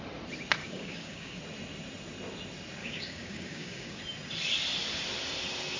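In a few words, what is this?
tube polisher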